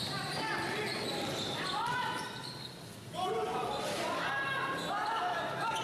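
A basketball being dribbled on a gym court during a game, in a large echoing hall, with players and spectators calling out.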